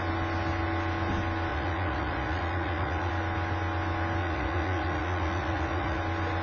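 Steady low electrical hum with a faint even hiss underneath, unchanging throughout: the background noise of the recording setup.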